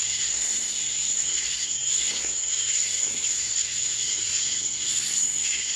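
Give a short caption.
Night-time chorus of crickets: a steady, high-pitched, unbroken shrill.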